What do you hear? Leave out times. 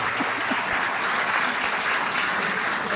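Audience applauding steadily.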